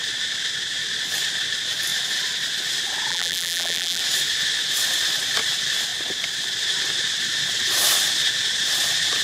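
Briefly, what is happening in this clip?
Steady high insect chorus.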